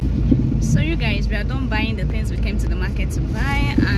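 Steady low rumble of a car running, heard from inside the cabin, cutting in suddenly just after the start.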